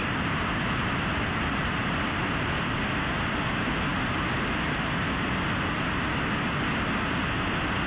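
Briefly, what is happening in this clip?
Relativity Space Aeon R liquid-oxygen/methane rocket thrust chamber firing in a static hot-fire test.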